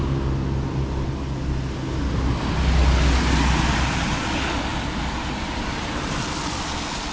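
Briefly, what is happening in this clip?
Cars passing on a wet road: a low engine hum and tyre hiss on the wet tarmac swelling and fading as each goes by, about three passes.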